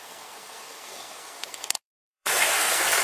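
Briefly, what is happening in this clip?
Small mountain stream rushing and splashing over a rocky cascade, a steady loud noise of running water.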